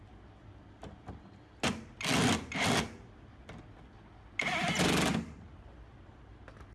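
Cordless impact driver running in four short bursts, the last and longest about a second, as it drives the bolts that fasten a metal hinge bracket to a refrigerator cabinet. A few light clicks of parts being handled come before and after.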